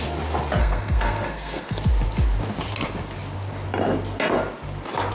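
Utensils stirring and scraping in a mixing bowl, with three sharp metal clinks in the second half, over the sizzle of fish frying in a pan.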